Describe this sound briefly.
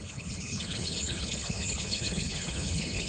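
Natural ambience of many small birds chirping and insects calling, over a low steady hum.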